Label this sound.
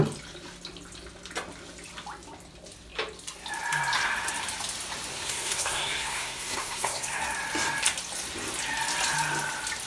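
shower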